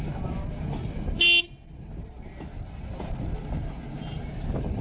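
Passenger coaches rolling over a road grade crossing, a steady low rumble of train wheels on rail, broken about one and a half seconds in by a single short horn toot.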